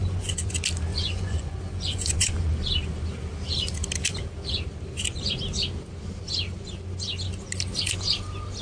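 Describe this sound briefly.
Small birds chirping over a low hum, with a few sharp clicks scattered through.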